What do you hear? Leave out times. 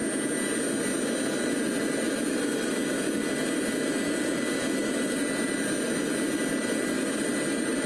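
Small model jet turbine engine starting on its test stand.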